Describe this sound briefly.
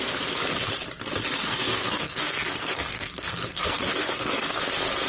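Crumpled white paper wrapping crinkling and tearing as an action figure is unwrapped by hand. A few light clicks come first.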